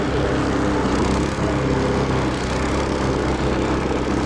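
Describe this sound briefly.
Small engine of a homemade mini tractor running steadily while its rotary tiller works the soil.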